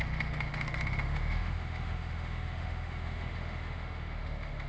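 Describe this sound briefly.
Trial truck's diesel engine working at low speed as the truck crawls up a steep dirt bank.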